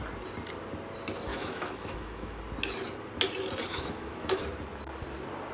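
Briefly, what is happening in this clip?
A ladle stirring rice, peas and water in an aluminium pressure cooker, scraping and swishing against the pot.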